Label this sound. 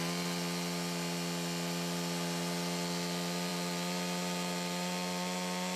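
chainsaw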